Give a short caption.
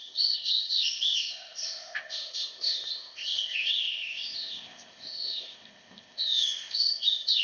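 Oriental magpie-robin singing: bouts of loud, varied, quick whistled phrases, many sliding down in pitch, broken by short pauses.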